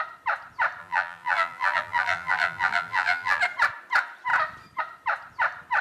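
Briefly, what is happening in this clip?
Male turkey gobbling.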